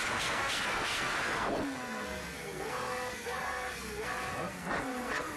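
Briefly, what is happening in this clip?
Suzuki GSX sportbike engine revved flat out against its rev limiter, very loud.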